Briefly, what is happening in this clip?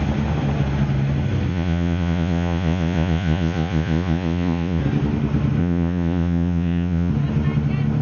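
Lada 2105 rally car's four-cylinder engine running steadily at a fast idle.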